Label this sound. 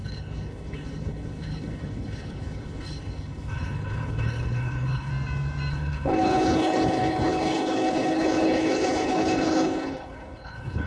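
train horn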